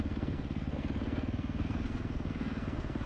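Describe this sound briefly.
Husqvarna 450 dirt bike's four-stroke single-cylinder engine running steadily as the bike is ridden over a rocky trail.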